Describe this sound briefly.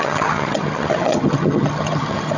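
Keys jingling and the metal lock of a 1994 Subaru Sambar truck's fuel filler door clicking as a key is pushed in and turned.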